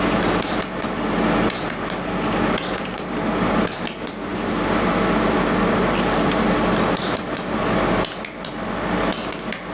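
Pulsed laser spot welder firing on a thin metal lattice part: sharp clicks in quick groups of two or three, over a steady machine hum.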